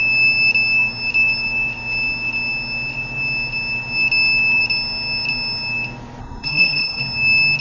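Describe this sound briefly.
Handheld EMF meter sounding its alarm.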